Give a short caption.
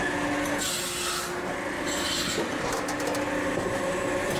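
Japa 700 firewood processor running steadily, driven through its PTO by an electric three-phase power pack.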